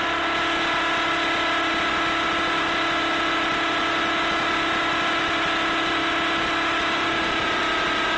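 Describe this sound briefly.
Hirobo Sceadu EVO .30 RC helicopter's two-stroke glow (nitro) engine and rotors running at a steady high, buzzing pitch, heard right up close from the airframe and very loud.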